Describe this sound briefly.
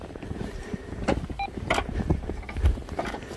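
Snow being brushed and knocked off solar panels: scattered knocks and scraping over a low rumble.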